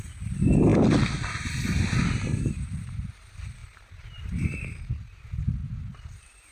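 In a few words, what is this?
rustling vegetation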